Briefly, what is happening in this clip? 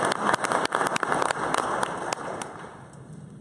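Audience applauding.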